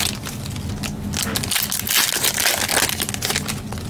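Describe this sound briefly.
Plastic trading-card pack wrappers being torn open and crinkled by hand, in irregular bursts with brief lulls.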